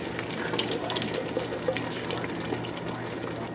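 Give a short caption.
Thick tomato stew sputtering in a steel pot on the stove: a steady hiss with many small scattered pops.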